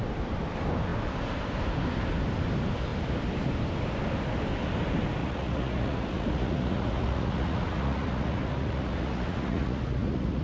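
Steady wash of ocean surf breaking on a sandy beach, mixed with wind buffeting the microphone.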